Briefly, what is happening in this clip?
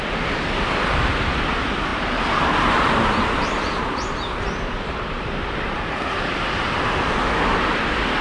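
Road traffic passing a moving bicycle, heard as a rushing noise that swells and fades several times as cars go by, with wind on the action camera's microphone.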